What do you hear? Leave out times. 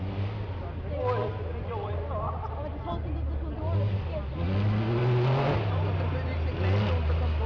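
Racing buggy's engine revving hard and dropping back through gear changes as it slides past close by on a dirt track.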